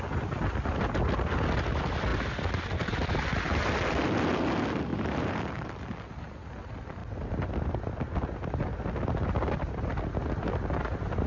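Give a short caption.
A car driving at speed on an open road, with wind rushing and buffeting over the microphone on top of engine and tyre noise.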